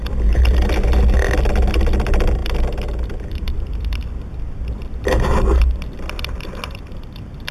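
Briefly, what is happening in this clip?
Underwater sound heard through a GoPro's waterproof housing: a steady crackle of many small sharp clicks.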